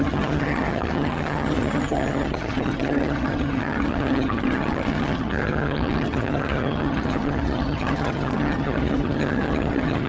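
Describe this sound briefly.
Mountain bike ridden fast down dirt singletrack: tyres rolling over dirt and leaf litter, with the chain and frame rattling and knocking over bumps and a steady low hum under it.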